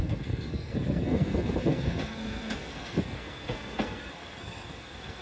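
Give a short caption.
Electric railcar passing close by.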